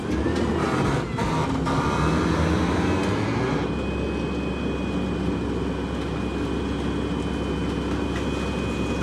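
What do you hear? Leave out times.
Rear-loader garbage truck running its hydraulic packer.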